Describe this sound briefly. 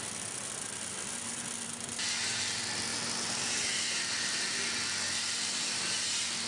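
Gas metal arc (MIG) welding arc of an automatic pipe-welding bug, fed by an EWM Phoenix coldArc power source, laying the open root pass on a steel pipe. It makes a steady hiss with a faint hum underneath.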